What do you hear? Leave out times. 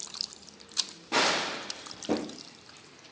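Raw chicken pieces being mixed by hand with curd in a steel bowl: a run of small wet clicks and crackles from the kneaded meat.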